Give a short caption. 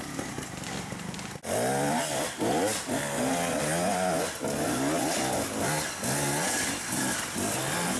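Off-road motorcycle engines revving hard, the pitch rising and falling again and again as the bikes climb a muddy slope.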